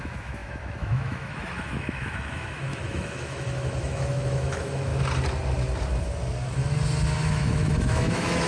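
Snowmobile engines running and approaching, growing steadily louder, their pitch rising and falling slightly with the throttle.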